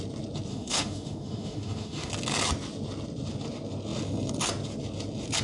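A soap-coated sponge being ripped apart by hand in short, crispy tears. There are four rips: one about half a second in, a longer drawn-out one in the middle, and two sharp ones near the end.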